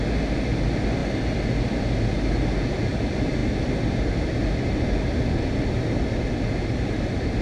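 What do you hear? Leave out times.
Steady cabin noise of a Boeing 757-200 airliner in flight, heard from inside the cabin: a constant rush of jet engine and airflow noise.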